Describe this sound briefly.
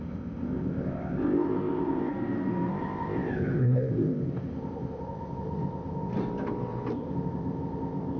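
Mimaki UJF-6042 UV flatbed printer running.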